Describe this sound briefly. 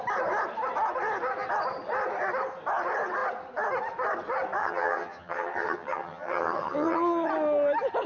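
A kuvasz barking loudly and rapidly without pause, as a helper provokes it in a breed-survey temperament test of its aggression and how fast it calms.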